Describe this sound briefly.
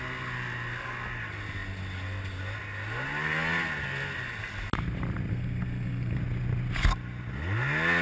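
2007 Ski-Doo MX Z 600 X-RS snowmobile's two-stroke twin engine revving up and dropping back again and again under throttle, settling to a low steady run between blips.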